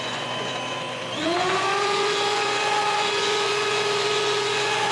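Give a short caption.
Electric stand mixer running with its wire whisk beating runny cake batter in a steel bowl: a steady motor whine.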